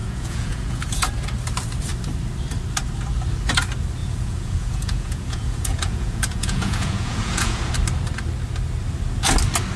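Scattered plastic clicks and rattles of a car stereo's wiring connectors and metal case as the head unit is pulled from the dashboard and its wiring is handled, with one louder knock near the end. A low steady hum runs underneath.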